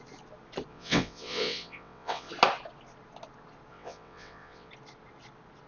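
Stack of Bowman Draft baseball cards being flicked through by hand: card stock clicking and sliding, with a few louder snaps between a half and two and a half seconds in.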